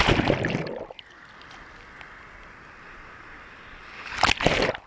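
Sea waves washing over a camera held at water level, with water rushing over the microphone. This happens twice: a loud rush lasting about a second at the start and a shorter one near the end, with a steady hiss of surf between.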